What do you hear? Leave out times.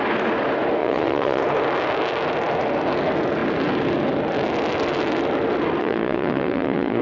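The four Olympus turbojets of the Avro Vulcan XH558 delta-wing bomber at high power as it climbs away, a loud steady jet roar with a steady low hum running through it.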